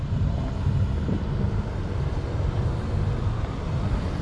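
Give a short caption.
Low, steady rumble of a motor vehicle's engine.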